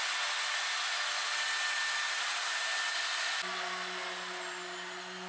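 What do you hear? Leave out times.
Workshop power machinery running.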